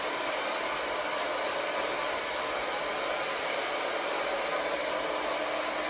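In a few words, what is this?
blow dryer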